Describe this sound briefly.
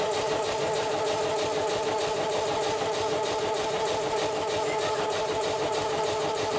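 The Train Jaune's metre-gauge electric train, running with a loud, steady hum of several unchanging tones over a fine, fast rattle.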